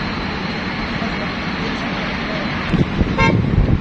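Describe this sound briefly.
Outdoor street ambience of a crowd talking among cars.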